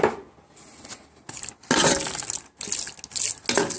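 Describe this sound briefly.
Two sharp clinks as salsa verde is poured from a glass jar into a pot.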